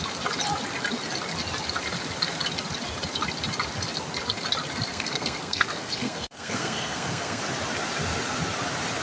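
Waterfall: a steady rush of falling and splashing water. It breaks off briefly about two-thirds through, comes back a little steadier, then cuts off suddenly just before the end.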